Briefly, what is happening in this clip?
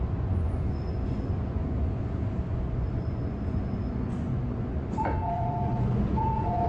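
MTR M-train electric multiple unit heard from inside the car by the doors. It slows to a stop at the platform.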